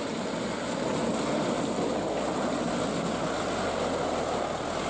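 Mitsubishi Fuso Canter light truck's diesel engine running as the truck crawls through deep mud, getting louder about a second in and adding a deep rumble as the truck draws alongside near the end.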